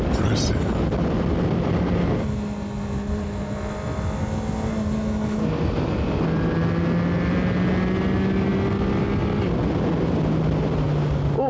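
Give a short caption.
Motorcycle engine heard from the bike while riding.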